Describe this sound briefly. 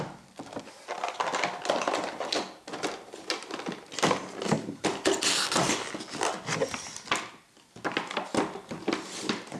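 Stiff clear plastic packing pieces being handled and pulled off a model locomotive: rapid crinkling, clicking and tapping of plastic.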